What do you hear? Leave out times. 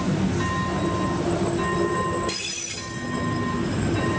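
A steam-hauled train of old passenger coaches rolling past, its wheels clattering over the rails.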